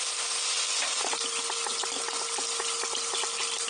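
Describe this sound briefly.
Meat, calamari and saffron frying in olive oil in a paella pan.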